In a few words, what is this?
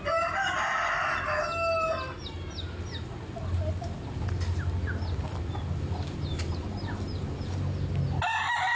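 chicken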